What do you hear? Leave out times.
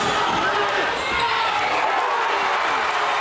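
Basketball dribbling on a hardwood gym floor, with the indistinct voices of a crowd of spectators throughout.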